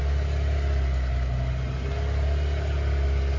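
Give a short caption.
Outboard motor running steadily under way, driving a small sailing yacht through choppy water; its pitch wavers slightly a couple of times.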